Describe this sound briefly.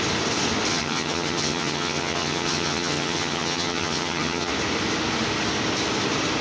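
Steady background noise with a faint low hum, even in level throughout, with no distinct impacts or voices standing out.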